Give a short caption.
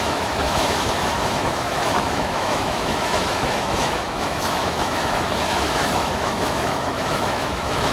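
Duranto Express train running steadily over a steel truss bridge, heard from aboard: a continuous rumble with wheels clattering on the rails.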